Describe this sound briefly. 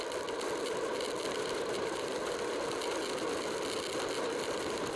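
Road racing bicycle ridden fast on asphalt: steady wind and tyre noise with a constant rattle and scattered sharp clicks from the bike and the camera on it.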